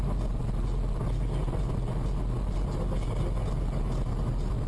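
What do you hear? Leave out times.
Car cabin road and engine noise, recorded by a dashcam while driving: a steady low rumble.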